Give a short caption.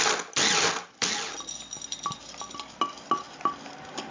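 Repeated short bursts of hard clattering as walnuts are poured into and rattle in a plastic mini food-chopper bowl.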